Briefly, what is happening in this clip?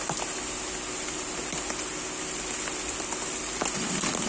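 Light rain: scattered drops tapping irregularly over a steady high hiss.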